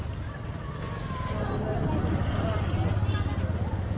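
A vehicle engine running steadily at low revs close by, a low even throb that grows a little louder about two seconds in, with faint voices in the background.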